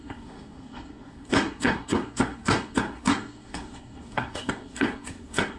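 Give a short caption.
Chef's knife chopping stacked peeled apple slices, each stroke knocking on the cutting board.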